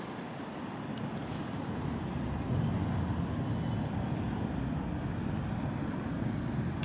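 Road traffic: a steady low rumble with no siren or horn, a little louder from about two and a half seconds in.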